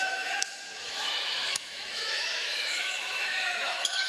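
Volleyball play in a gym crowd: two sharp hits of the ball about a second apart, the serve and then the return, over a steady din of crowd voices.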